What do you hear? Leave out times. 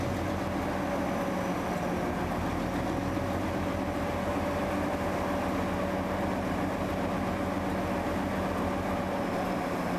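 Class 37/9 diesel locomotive 37906's Ruston RK270T engine ticking over.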